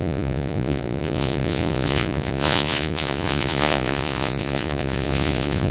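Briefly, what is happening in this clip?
Plastic packaging rustling and crinkling with many small crackles as items are handled, over a steady low hum.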